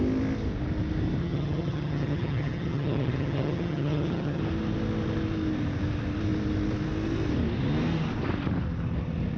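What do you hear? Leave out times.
KTM 350 EXC-F's single-cylinder four-stroke engine being ridden hard, its pitch rising and falling with the throttle and gear changes.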